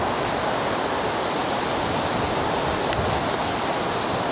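Steady hiss of wind, with two faint clicks, one about three seconds in and one near the end.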